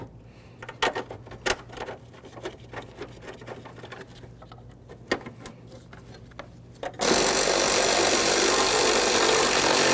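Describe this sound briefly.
Cordless ratchet running bolts down into the battery tray in three runs.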